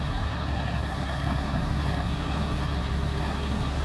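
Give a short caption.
Caterpillar 3126 six-cylinder diesel engine of a GMC C7500 bucket truck running steadily.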